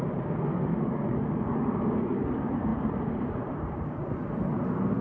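Jet engines of a Blue Angels formation of F/A-18 Super Hornets flying overhead: a steady, loud rumble.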